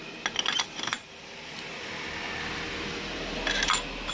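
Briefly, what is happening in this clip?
Metal parts of a scooter's CVT drive pulley clinking as they are fitted by hand onto the crankshaft.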